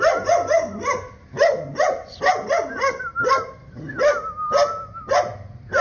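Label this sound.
dog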